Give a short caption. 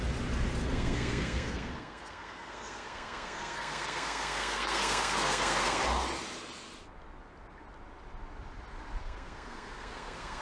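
Mercedes Sprinter 316 CDI pickup driving past on the road.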